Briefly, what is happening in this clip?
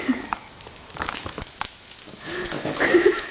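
Scattered crackling and clicking from Doritos chips and their bag being handled and crunched.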